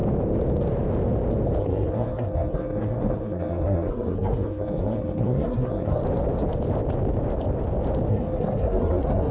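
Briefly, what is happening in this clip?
Hurricane Delta's eyewall wind blasting across a car-mounted camera's microphone: a loud, steady, rumbling roar, with faint ticks of rain.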